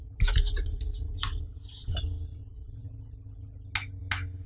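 Unboxing handling sounds: paper leaflets shuffled and set down with a knock about half a second in, then clicks and taps of the hard plastic JLW battery case for the Samsung S8 as it is lifted from its box and handled, with two sharp clicks near the end.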